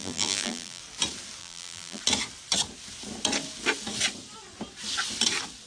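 Metal spatula scraping and tossing fiddlehead ferns in a wok over a steady sizzle of frying. About a dozen sharp scrapes and clacks come at uneven intervals.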